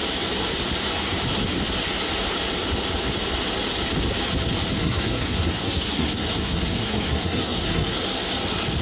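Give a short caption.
Steady, loud jet engine noise with a strong high hiss over a low rumble.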